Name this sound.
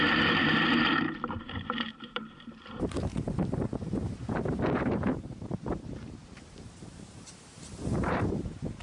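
motorcycle engine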